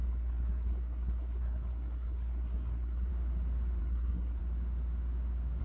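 Steady low hum and rumble inside the cab of an Osaka Monorail train as it starts to pull away from a station.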